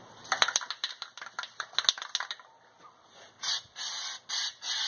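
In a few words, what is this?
spray can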